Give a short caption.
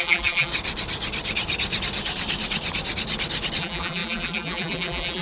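Wooden hand-drill spindle spun between the palms, grinding into a wooden hearth board with a fast, rasping rub.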